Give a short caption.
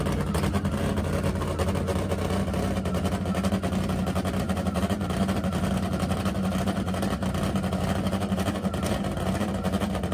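Top Fuel nitro drag motorcycle engine idling steadily, a deep even note with no revving.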